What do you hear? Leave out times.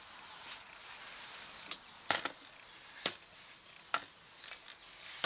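Irregular knocks and clinks as an old Optimus 415 paraffin blowtorch and its small metal parts are handled and set down on a metal sheet on a workbench, with a cloth rustling around it.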